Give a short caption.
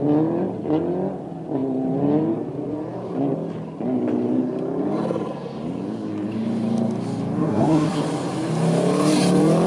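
Turbocharged Subaru Impreza rallycross cars' flat-four engines, revved hard, lifting off and revving again over and over, the pitch climbing and dropping with each gear change and corner.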